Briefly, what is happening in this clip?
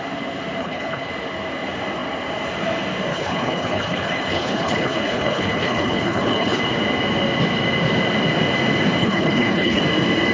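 London Overground Class 378 electric multiple unit pulling into the platform and slowing, growing louder as it draws near.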